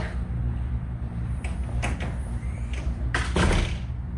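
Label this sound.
knock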